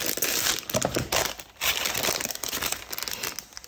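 Clear plastic packaging sleeve crinkling and rustling irregularly as a sketchbook is handled inside it, with a brief pause a little under two seconds in.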